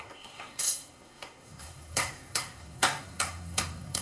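Perforated stainless-steel skimmer stirring thick chutney in a steel kadai, knocking against the pan in a run of sharp metallic clinks. There is one loud knock about half a second in, then about two clinks a second.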